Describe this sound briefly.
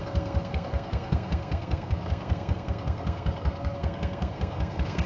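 Arrow C-96 single-cylinder gas engine running steadily as it drives a pumpjack.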